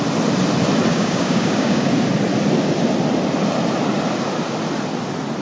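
Ocean surf breaking and washing up the beach: a steady rushing, a little louder in the first half and easing off toward the end.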